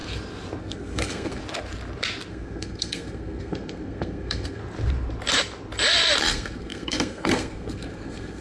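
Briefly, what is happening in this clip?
Irregular metal clicks and knocks as an ECM blower motor and its steel mounting bracket are handled and fitted by hand, with tools knocking against the floor.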